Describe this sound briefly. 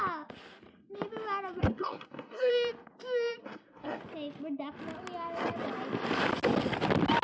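A child's voice making wordless vocal sounds: short calls that glide up and down in pitch.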